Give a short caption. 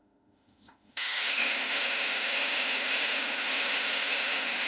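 Abrasive chop saw cutting through a round metal bar: two long passes of loud, even grinding hiss with a short pause between. Before them comes a run of scattered knocks and clatter.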